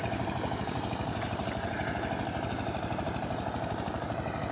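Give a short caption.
Power tiller's single-cylinder diesel engine running with a fast, even chugging as it works through a flooded paddy field on a trial run after repair.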